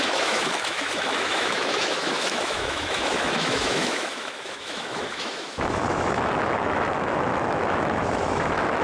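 Wind buffeting the microphone and water rushing past the hull of a boat underway on the lake, a steady hiss and rumble. It jumps abruptly louder about five and a half seconds in.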